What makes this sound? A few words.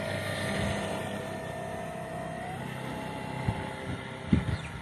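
rc boat motor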